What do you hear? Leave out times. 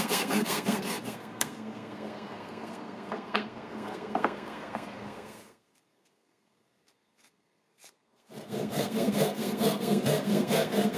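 Hand saw cutting through a block of colored pencils set in epoxy resin, in fast back-and-forth strokes.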